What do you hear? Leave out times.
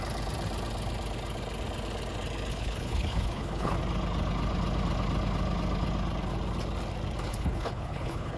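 Scania R450 tractor unit's 13-litre inline-six diesel idling steadily, with a few brief low thumps.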